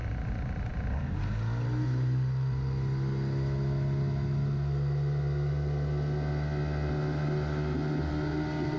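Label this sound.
outboard motor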